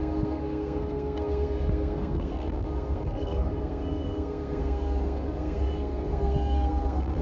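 Gehl CTL80 compact track loader running, its diesel engine and hydraulics humming steadily under the mounted Marshall tree saw. From about one and a half seconds in, the loader's reverse alarm beeps at an even pace of about three beeps every two seconds, the sign that the loader is backing up.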